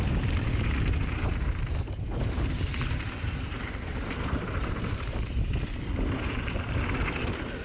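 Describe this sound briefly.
Mountain bike descending a dirt trail: steady rumble of tyres over dirt and wind buffeting the microphone.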